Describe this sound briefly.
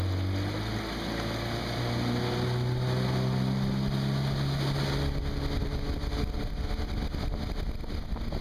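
A jon boat's outboard motor revving up.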